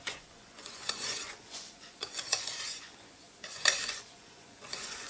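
Kitchen utensils clinking and scraping against dishes: scattered sharp clicks with a few short scraping swishes between them.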